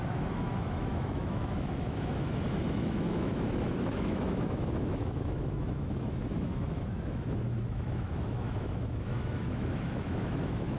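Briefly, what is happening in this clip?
Four-cylinder race car engine running hard under load, its revs rising and falling through the corners, with wind buffeting the onboard microphone.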